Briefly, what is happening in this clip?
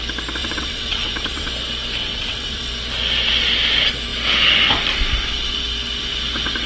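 Compressed air hissing steadily during a cylinder leak-down test on a BMW R90/6 airhead boxer engine.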